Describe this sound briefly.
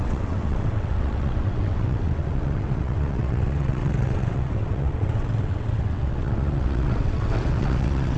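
Road traffic heard from within the flow of a busy city street: a steady low rumble of motorbike and car engines and tyres, with vehicles passing close by.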